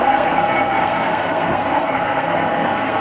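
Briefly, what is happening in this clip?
Laser engraving machine at work: the head's drive whirring in quick, even strokes as it sweeps back and forth over the leather.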